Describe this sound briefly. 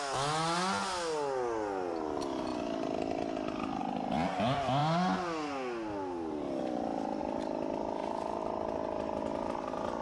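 Small two-stroke chainsaw running at high revs.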